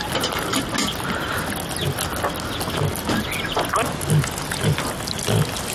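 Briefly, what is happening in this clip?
Wild mushrooms being rinsed by hand in a plastic basin of water and moved onto a steel plate: small splashes, wet handling and scattered clicks.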